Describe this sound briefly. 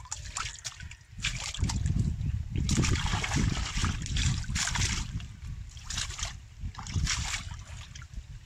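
Irregular splashing and sloshing in shallow muddy water as a large catfish is grabbed and held by hand and thrashes.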